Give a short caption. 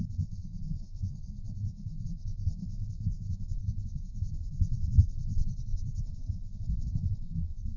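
Coloured pencil shading on paper in quick, even back-and-forth strokes, a close, crisp scratching over a low rumble.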